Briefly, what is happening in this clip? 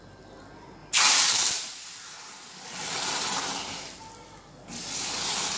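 Cumin seeds crackling in hot oil in an iron tempering ladle.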